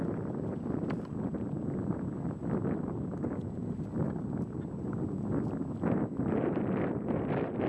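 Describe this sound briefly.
Wind noise on the microphone, a steady rushing that rises and falls slightly in gusts.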